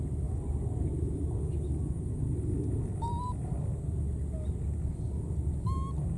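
Baby macaques giving short, high-pitched coo calls, one about halfway through and a second near the end, over a steady low background rumble.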